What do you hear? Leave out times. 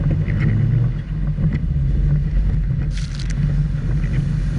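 Suzuki Vitara 4x4 driving off-road on a dirt track, the engine and tyres running in a steady low rumble.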